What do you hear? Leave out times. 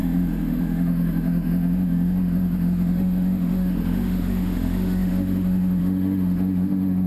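A 2004 Honda CBR600RR's inline-four engine, with 14,000 miles on it, idling steadily just after starting, through a Devil slip-on exhaust.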